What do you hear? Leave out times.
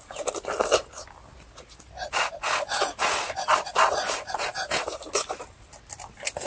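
People slurping and chewing instant cup noodles, with many light clicks of chopsticks and utensils against paper cups and bowls.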